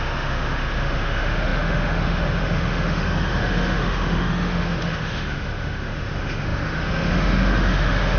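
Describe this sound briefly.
Pickup truck driving, its engine running under a steady low rumble with road noise, the engine pitch rising and falling.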